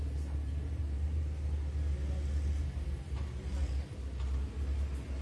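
Steady low rumble of heavy vehicle engines: dump trucks and excavators working.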